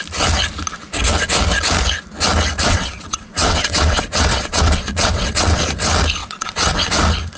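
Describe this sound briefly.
Cold Steel Pocket Bushman folding knife at work.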